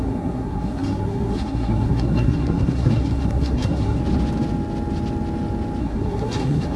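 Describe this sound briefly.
Double-decker bus driving along a street, heard from inside on the upper deck: a steady low rumble with a faint constant whine.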